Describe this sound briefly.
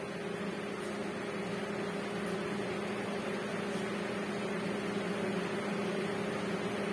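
Steady machine hum: a low droning tone with a higher overtone over a noisy rush, slowly growing a little louder.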